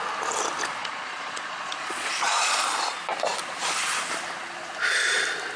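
Eating and dish-handling sounds: a few short noisy rushes and two sharp clicks of a utensil on a dish about three seconds in.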